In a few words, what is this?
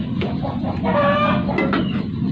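chicken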